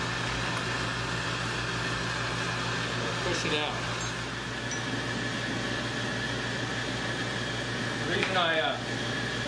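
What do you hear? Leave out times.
Gas crossfire burners running with a steady rushing noise while neon glass tubing is heated in their flames for a bend, with a constant low hum underneath.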